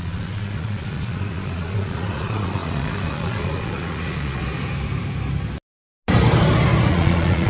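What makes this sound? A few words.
background noise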